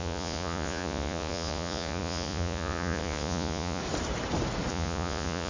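Steady outdoor background noise beside a pool, with a few faint short high calls in the first half.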